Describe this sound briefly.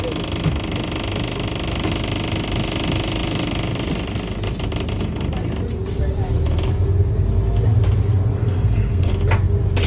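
Inside a Scania N230UD ADL Enviro 400 double-decker bus on the move: a steady drone of its diesel engine with road noise.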